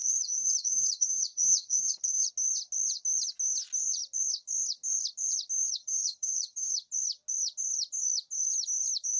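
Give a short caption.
Ciung batu (whistling thrush) nestlings begging for food.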